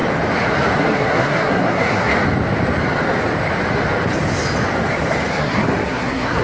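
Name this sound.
freight train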